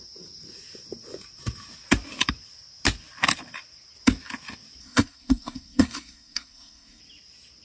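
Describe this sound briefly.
A tool striking bamboo in irregular sharp blows, about twenty of them, some much louder than others.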